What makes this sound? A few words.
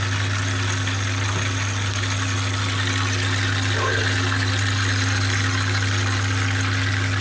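circulation pump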